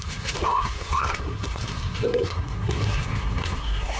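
A toddler's voice making short, high-pitched babbling sounds that glide up and down, with wind rumbling on the microphone and a few light knocks.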